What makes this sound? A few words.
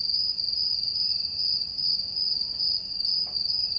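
cricket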